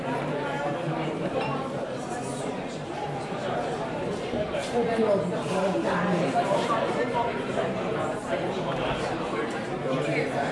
Charles-Eames-Straße, Weil am Rhein, Deutschland - Vitra - Inside
Innenaufnahme in Café
Weil am Rhein, Germany, 5 May 2019, ~12:00